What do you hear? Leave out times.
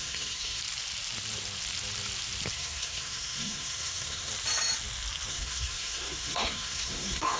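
Cauliflower florets sizzling as they fry in oil in a metal karahi. A metal spatula stirs them, scraping and clinking against the pan again and again.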